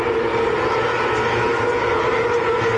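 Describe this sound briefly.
Several winged sprint cars circling a dirt oval, their methanol-burning V8 engines running loud and steady, many engines at once.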